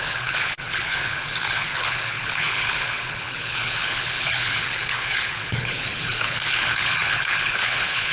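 Ice hockey play: skate blades scraping and carving on the ice and sharp clacks of sticks and puck, over a steady low hum of the rink.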